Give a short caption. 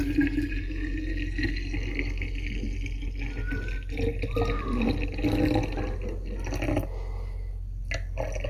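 Hot coffee poured from a glass coffee-maker carafe into a stainless steel vacuum flask.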